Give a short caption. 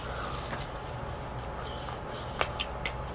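Close-up chewing and biting of pizza.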